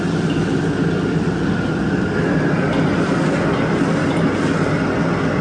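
Steady roar of a commercial wok stove's burner as meat is stir-fried in an iron wok, with a few faint clicks of the metal ladle against the wok.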